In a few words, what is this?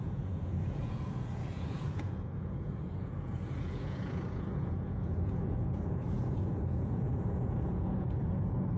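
car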